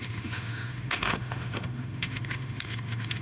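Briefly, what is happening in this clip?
Handling noise of a red plastic barrel cooler being fitted into an AR-15's receiver to cool a hot barrel: scraping and rustling with a few sharp clicks.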